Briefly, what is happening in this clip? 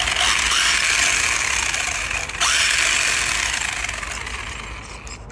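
Electric motor and geared drivetrain of a hand-held RC short-course truck spinning its wheels in the air under throttle.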